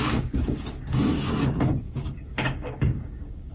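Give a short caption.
Ryobi cordless drill driving a screw through a towel bar bracket into the wall.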